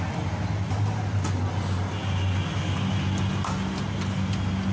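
Street food stall ambience: a steady low hum under a haze of noise, with a few sharp clicks and one tap with a short ring a little past halfway.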